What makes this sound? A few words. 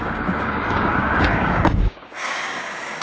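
car door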